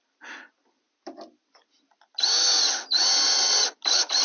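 Cordless drill driving a drywall screw through half-inch plywood into a wooden riser. A few faint clicks come first; about halfway in the drill runs in two steady pushes with a high motor whine, then gives a few quick short bursts as the screw seats.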